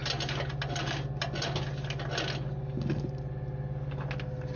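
An engine idling steadily, with sharp metallic clicks and rattles of tie-down hardware through the first half while a load is being secured.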